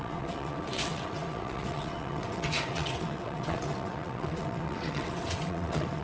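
Chef's knife cutting mustard green stalks on a bamboo cutting board: scattered sharp knocks, irregularly spaced, over a steady low hum.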